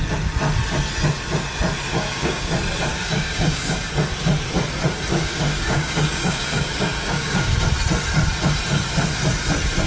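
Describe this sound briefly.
Steam locomotive working, with a steady hiss of steam that grows gradually louder.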